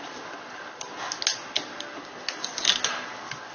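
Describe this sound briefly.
Hands handling a Delta Qool Evolution espresso machine's plastic body while working at a red rubber plug that is marked to be removed: a run of irregular sharp clicks, taps and scrapes.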